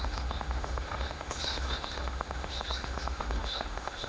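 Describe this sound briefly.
Water trickling and splashing from bamboo fountain spouts into a clay bowl and pool.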